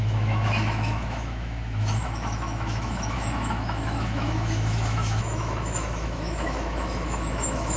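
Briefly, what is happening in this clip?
A heavy diesel earthmoving machine's engine running, its steady low hum dropping away and coming back several times, with a bed of mechanical noise and squeaks over it.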